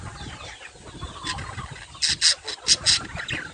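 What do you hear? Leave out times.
Hagoromo budgerigars chattering: a steady stream of chirps, warbles and sharp clicks.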